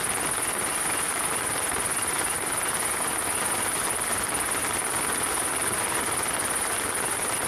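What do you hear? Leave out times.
Steady rain falling in a forest, an even hiss with no breaks.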